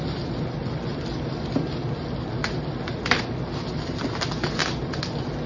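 Bubble wrap being handled and pulled off a bike frame: a string of short crinkles and rustles starting about two seconds in, the sharpest about halfway through.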